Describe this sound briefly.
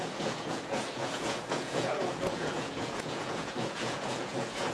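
Open passenger coach of a steam-hauled train rolling along the track: a steady rattle and rumble of wheels and car body, with wheel clatter on the rails.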